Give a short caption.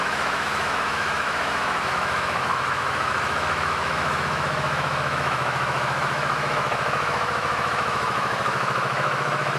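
Suzuki VL800 Volusia's 805 cc V-twin engine idling steadily.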